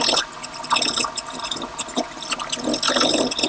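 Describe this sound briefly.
Pencil scratching on paper in quick, repeated shading strokes.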